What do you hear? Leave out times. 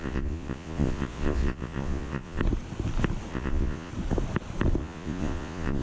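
Wind rushing over the microphone of a GoPro clipped to a backpack chest strap.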